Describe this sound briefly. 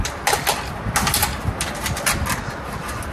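Irregular sharp clicks and snaps of hands working a jackfruit branch to prepare it for air-layering, coming in quick clusters with short pauses between.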